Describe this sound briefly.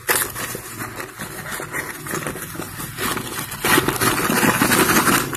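Thin cardboard packets of slate pencils being handled and opened by hand: irregular rustling and scraping of card.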